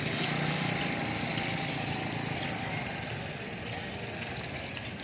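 Small motor scooter engines running at low speed as they ride past, a steady low hum that is loudest about half a second in, over general street noise.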